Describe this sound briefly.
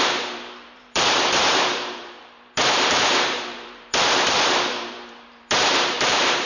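Walther Q5 Match 9 mm pistol fired in double taps.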